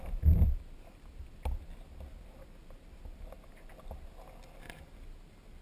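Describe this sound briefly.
Muffled low rumble and irregular knocks from an underwater camera rig being moved through the water.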